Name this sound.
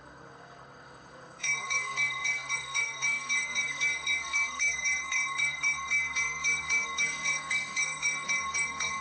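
locomotive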